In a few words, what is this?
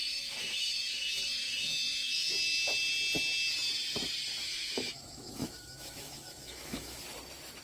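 insects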